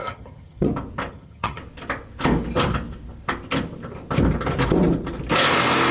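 Hand-tool work on a pickup truck's underbody: a string of sharp metal clicks and clanks. About five and a half seconds in, a loud steady rushing noise starts.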